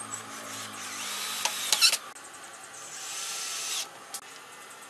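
28V cordless drill-driver running into a wooden frame joint in two bursts. The first lasts about a second and ends with a few sharp clicks. The second, shorter one cuts off about four seconds in.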